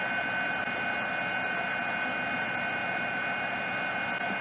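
Steady electrical hum and hiss with a high, unchanging whine, with no other events.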